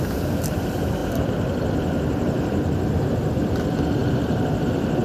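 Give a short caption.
Sliced onions and dried red chillies frying in mustard oil in a metal kadhai: a faint, steady sizzle, with a few light scrapes of the stirring spoon against the pan. The onions are nearly golden brown.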